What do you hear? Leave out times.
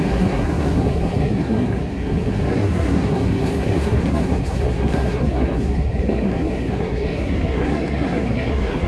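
Canadian Pacific freight train's cars rolling past: a steady rumble of steel wheels on rail, with sharp wheel clicks now and then.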